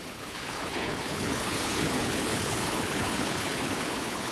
Waves, at the beach
Zoom H2n MS+ XY